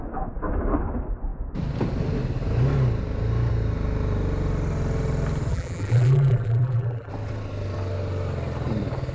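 Motorcycle engine running under way with wind noise over the camera; its pitch rises and falls twice, about three and six seconds in. The first second and a half sounds muffled.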